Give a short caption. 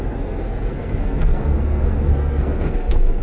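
Steady road and engine rumble of a car driving, heard from inside the cabin.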